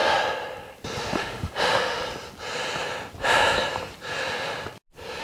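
A man's heavy breathing from exertion, one loud breath about every second, as he hikes up a steep slope. It cuts off abruptly near the end.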